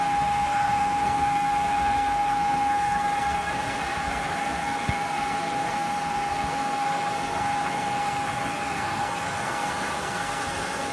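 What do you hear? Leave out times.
A 3 HP (2.2 kW) induction motor and Nissei ratio-15 gear reducer driving a shrimp-pond paddlewheel aerator, running steadily.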